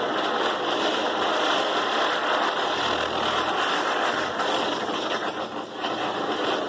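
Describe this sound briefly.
A chakri ground-spinner firecracker burning and spinning inside a metal thali plate, giving a loud, steady rushing hiss of sparks throughout.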